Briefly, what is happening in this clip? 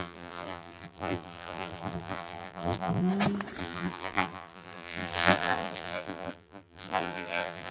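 Cardboard blaster box of trading cards being opened and emptied by hand: irregular crinkling and rustling of the paper insert and foil card packs.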